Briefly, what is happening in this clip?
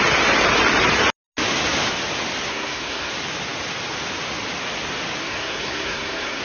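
Steady noise of heavy rain and rushing floodwater.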